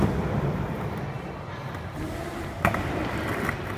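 Skateboard wheels rolling on a smooth concrete floor, a low rumble that is strongest at the start and slowly fades, with one sharp clack about three seconds in.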